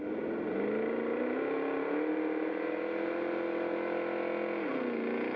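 Simulated car engine sound revving up sharply, holding a steady high pitch, then dropping and settling lower about four and a half seconds in.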